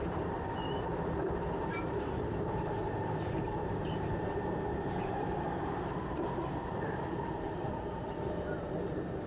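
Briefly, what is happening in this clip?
Cabin noise of a Singapore MRT train under way: a steady rumble of wheels on the rails, with a few brief high squeals.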